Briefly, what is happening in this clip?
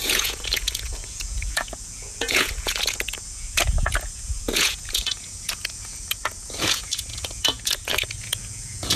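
Snail shells clicking and clattering against one another as the stir-fried snails are piled and handled, in many irregular sharp clicks.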